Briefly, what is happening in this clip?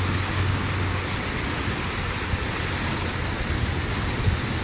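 Fast, muddy floodwater in a swollen creek rushing past a drainage grate, a steady rushing noise.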